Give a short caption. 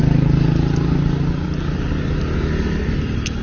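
A car drives past close by.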